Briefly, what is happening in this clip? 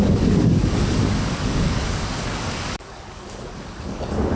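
Thunderstorm: rolling thunder over steady rain.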